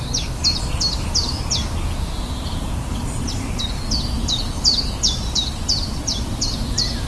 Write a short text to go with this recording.
awake of the city. this is a general soundscape of every awake, no surprise: birds.